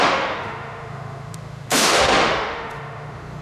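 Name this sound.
rifle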